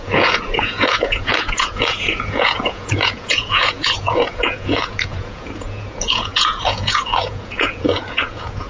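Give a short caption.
Close-miked chewing of a mouthful of dry black sesame seeds.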